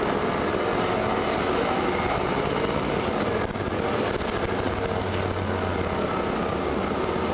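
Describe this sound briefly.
Orion 05.501 city bus under way: steady engine and road noise.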